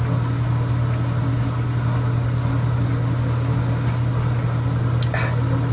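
Steady low electrical hum of aquarium equipment, with one brief click about five seconds in.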